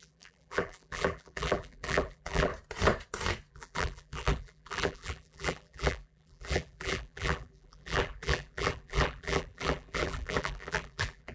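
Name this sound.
knife chopping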